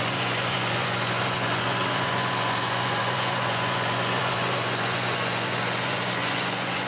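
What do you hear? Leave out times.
Turbocharged John Deere 4230 six-cylinder 404 cubic inch diesel with an M&W turbo kit, running steadily on a PTO dynamometer during a horsepower test run.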